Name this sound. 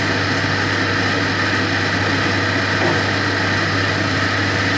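hum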